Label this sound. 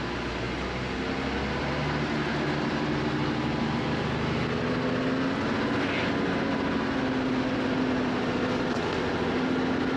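car engine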